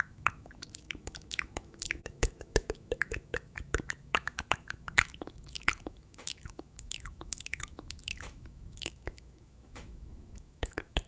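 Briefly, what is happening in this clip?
ASMR mouth sounds made right at the microphone: rapid, irregular wet clicks, tongue clicks and lip smacks in dense flurries.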